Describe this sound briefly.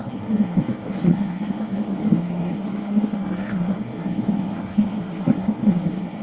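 A few sharp metallic clicks as pliers and a soldering iron tip work the DC power jack loose from a laptop motherboard during desoldering, over a steady low hum.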